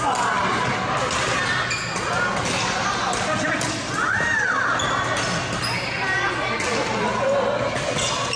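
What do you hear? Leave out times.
Badminton play in a large echoing hall: repeated sharp racket-on-shuttlecock hits and footwork on the court, with voices from players on the surrounding courts.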